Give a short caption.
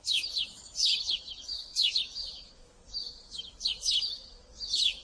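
House sparrow chirping.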